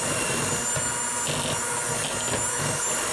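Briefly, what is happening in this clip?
Electric hand mixer running steadily, its beaters creaming butter, brown sugar and eggs into cake batter, with a steady high motor whine and the beaters knocking in the bowl now and then.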